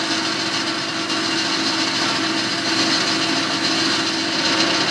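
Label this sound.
lathe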